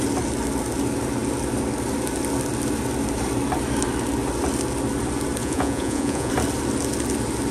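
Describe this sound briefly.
Corned beef hash of potatoes and corned beef frying in a pan, sizzling steadily while it is stirred, with small scattered clicks of the utensil against the pan.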